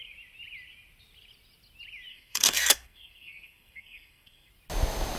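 Small birds chirping faintly, broken about two and a half seconds in by one brief, sharp, loud burst. About four and a half seconds in, a steady outdoor background noise cuts in suddenly.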